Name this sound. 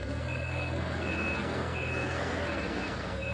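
reversing alarm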